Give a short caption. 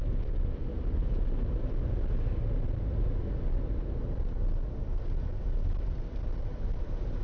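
Steady low rumble of a bus's engine and tyres on the road, heard from inside the moving bus.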